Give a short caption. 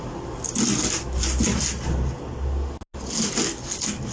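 Kitchen knife chopping cabbage finely on a wooden cutting board: runs of quick, light knocks of the blade through the leaves onto the board, in several short bursts with brief pauses between.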